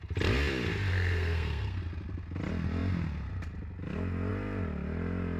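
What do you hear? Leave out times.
Honda CRF450R dirt bike's single-cylinder four-stroke engine idling steadily.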